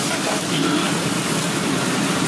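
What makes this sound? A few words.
wok burner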